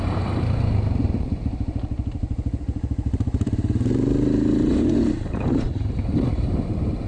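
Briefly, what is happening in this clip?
Yamaha TT-R125 dirt bike's single-cylinder four-stroke engine running while being ridden around, revving up and dropping back several times as the throttle is worked.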